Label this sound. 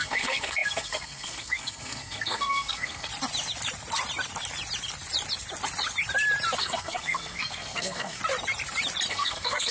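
chicken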